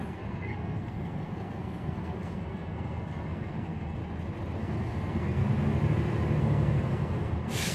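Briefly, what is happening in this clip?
Inside a 2011 NABI 40-SFW transit bus under way, its Cummins ISL9 diesel engine running steadily with a deep rumble.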